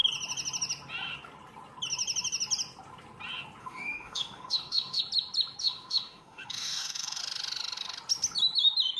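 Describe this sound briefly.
Caged wambi mini songbird singing a long, varied run of phrases.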